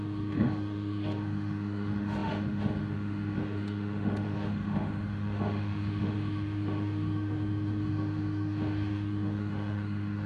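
Hot air rework station running: its blower makes a steady electric hum while hot air is played over a speaker's circuit board to desolder components. Faint light clicks come now and then.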